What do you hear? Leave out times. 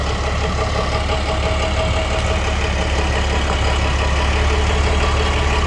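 The 2006 Ford LCF ramp truck's diesel engine idling steadily, with a low, even hum.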